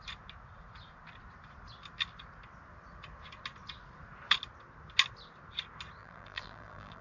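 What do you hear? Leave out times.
Small clicks and ticks of fishing tackle being handled at a rod pod.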